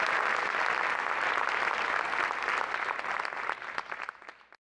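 Theatre audience applauding, the clapping thinning out and fading away about four and a half seconds in.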